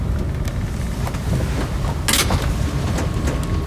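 Steady low engine drone heard inside an airliner cockpit. A short sharp click-like noise comes about two seconds in.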